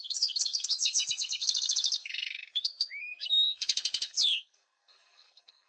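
European goldfinch singing: a fast twittering run of trills and chirps with a buzzy note in the middle, which stops abruptly about four and a half seconds in.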